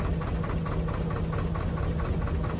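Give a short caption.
Narrowboat engine running slowly and steadily with an even, rapid beat, as the boat cruises at low speed past moored boats.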